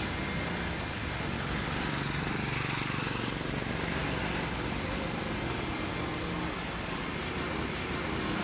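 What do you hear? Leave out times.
Loud, steady engine noise, with several low drones shifting slowly in pitch under a broad rushing roar.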